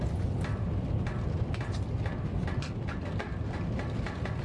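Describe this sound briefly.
Wood fire burning in a small tent wood stove, with frequent sharp crackles and pops over a steady low rush.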